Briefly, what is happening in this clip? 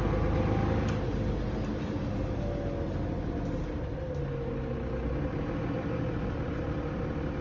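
Mercedes-Benz OM906LA six-cylinder turbodiesel of a Citaro O530 bus, heard from inside the cabin at the rear, running under way. Its note rises and falls as the bus drives.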